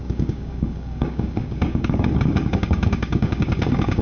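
Paintball markers firing: a few single shots, then from about two seconds in rapid strings of pops, many a second, that keep going.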